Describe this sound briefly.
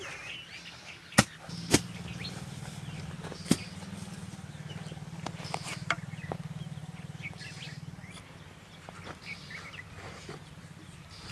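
Birds chirping over a steady low hum, with a hand hoe chopping into dry soil.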